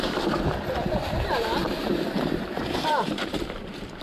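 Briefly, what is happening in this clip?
Mountain bike riding over a gravel and dirt trail: tyres rolling over loose stones, the bike rattling, and wind buffeting the microphone.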